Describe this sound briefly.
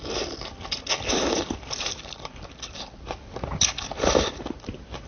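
Close-miked eating sounds from a meal of rice noodle soup and fried spring rolls: steady chewing, broken by several louder, sharper mouth noises spaced through.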